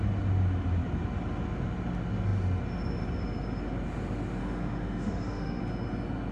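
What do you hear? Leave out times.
Inside an MTR Island Line M-Train as it brakes to a stop.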